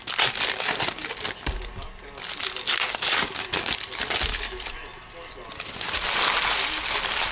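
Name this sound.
card pack wrapper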